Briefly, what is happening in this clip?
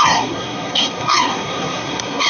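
Black swans calling.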